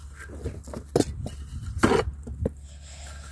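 Manure shovel scraping up horse droppings from grass and tipping them into a wheelbarrow: a handful of short scrapes and knocks, the longest about one and a half seconds in.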